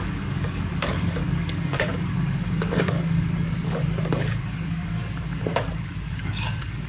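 A spatula stirring food in a metal wok, knocking and scraping against the pan about once a second, over a steady low hum.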